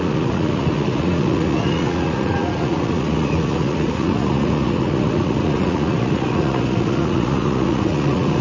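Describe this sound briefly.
JCB backhoe loader's diesel engine running steadily under load while the backhoe digs mud, with a few sharp knocks.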